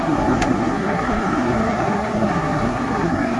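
Steady background hum and hiss of the recording during a pause in speech, with a few faint steady tones and one faint click about half a second in.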